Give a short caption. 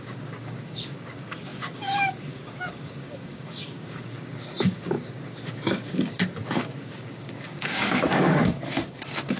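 Husky-type dog sounds.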